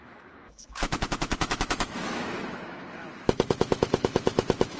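M240 7.62 mm belt-fed machine gun firing two bursts of automatic fire, about ten shots a second: the first of about a dozen shots a second in, the second of a dozen or so a little past the middle, with the reports echoing off the range between them.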